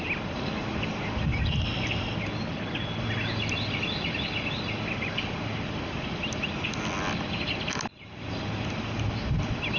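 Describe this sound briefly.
Birds chirping in repeated short bursts over a steady outdoor hiss.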